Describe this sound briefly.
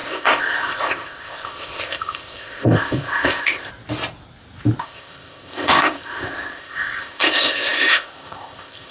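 Spoons and ceramic bowls clinking and knocking on a dining table during a meal, in scattered separate strikes with quieter scraping between them.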